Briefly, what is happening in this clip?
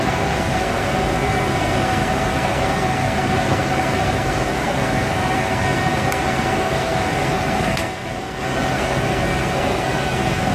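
Steady mechanical hum with a few constant mid-pitched tones in it, unchanged throughout.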